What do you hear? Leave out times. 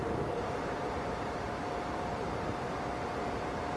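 Steady room noise: an even hiss with a faint, steady high hum running through it, and no speech.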